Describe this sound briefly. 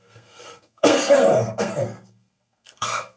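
A person's hacking morning cough, coming in about ten fits of several quick coughs each, with short pauses for breath between them. The cough is becoming slightly drier but is still strong first thing after waking.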